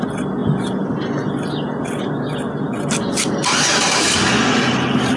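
Pen drawing on paper: faint short scratches, then a louder scratching rush of under a second about three and a half seconds in, over a low steady hum.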